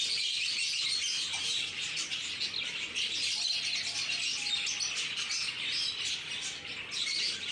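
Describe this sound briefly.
Many small birds chirping continuously in a dense, high twittering, with occasional short lower clucks from the chickens.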